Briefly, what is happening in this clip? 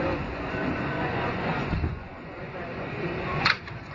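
Kawasaki R188 subway car running on the 7 line with a steady rumble of wheels on rail and a thin, steady motor whine.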